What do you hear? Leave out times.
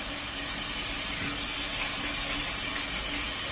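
Kitchen tap running steadily into a sink.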